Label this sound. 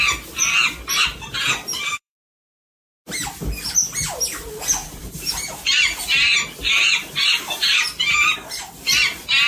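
otter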